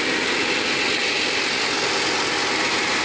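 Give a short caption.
Jeep Wrangler Rubicon's engine running steadily at low revs while the Jeep crawls slowly over rock and mud.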